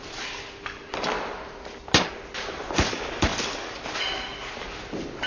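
Gunfire in a shootout: about six sharp handgun shots at irregular intervals, the loudest about halfway through, each ringing on in a reverberant concrete space.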